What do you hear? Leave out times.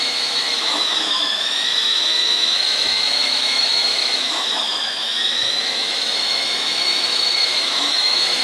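Electric motors and rotors of a small coaxial RC helicopter whining at just under hover throttle.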